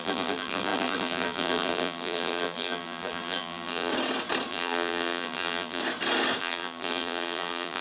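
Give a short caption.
Long-handled turning tool cutting into a large wooden log spinning on a wood lathe: a continuous rough scraping and rapid chattering as chips tear off.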